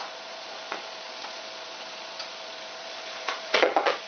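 A few light clicks of a plastic spatula scraping the last chopped mushrooms off a plastic cutting board into a frying pan, then a quick cluster of louder knocks and clatters about three and a half seconds in as the board and utensils are handled.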